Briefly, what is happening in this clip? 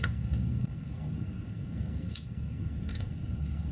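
A low steady rumble throughout.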